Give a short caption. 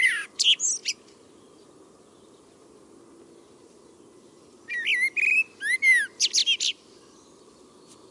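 Male common blackbird singing.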